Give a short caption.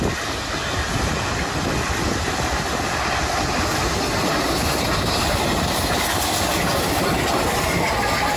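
Reading & Northern 2102, a 4-8-4 steam locomotive, approaching and passing close by.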